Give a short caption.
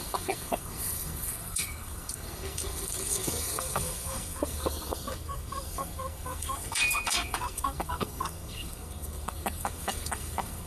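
Chickens clucking.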